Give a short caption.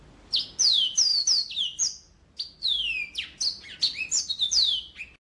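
Small songbird chirping in four quick runs of short, high, downward-sliding whistles.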